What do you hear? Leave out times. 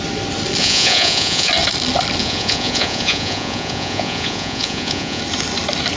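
Dishes and a fork being stirred and scrubbed in soapy water in a steel camping pot: quiet clinks of metal on metal.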